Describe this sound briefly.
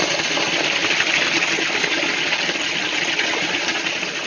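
Steady stream of water from a hose pouring and splashing onto the water surface of a plastic water tank as it is refilled with fresh water during a water change.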